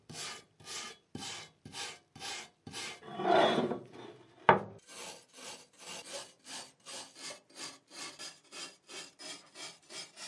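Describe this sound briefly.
Brass wire brush scrubbing rust off a vintage Wagner cast iron corn stick pan: a spell of dense scratching, a short pause.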